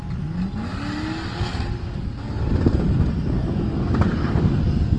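Off-road 4x4 vehicle's engine revving, its pitch rising over about a second near the start and running on under load, with a couple of short knocks; a rough wind rumble on the microphone lies under it.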